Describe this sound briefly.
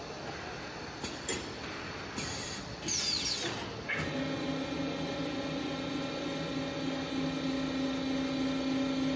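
Automatic multi-nozzle filling machine filling 5-litre bottles with edible oil. Short air hisses and clicks as the nozzles move in.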